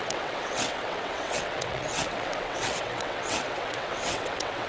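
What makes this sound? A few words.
ferro rod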